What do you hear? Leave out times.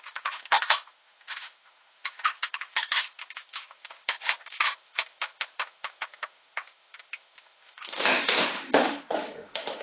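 Short clicks and scrapes of a small knife cutting the seal of a cardboard box.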